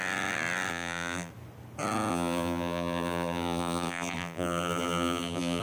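Small dog vocalizing in three long, wavering calls with short pauses between them. The middle call is the longest, at about two and a half seconds.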